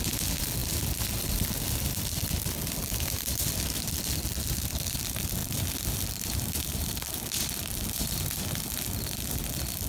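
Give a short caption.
Christmas tree bonfire burning: a steady rushing hiss of flame that slowly fades as the fire dies down.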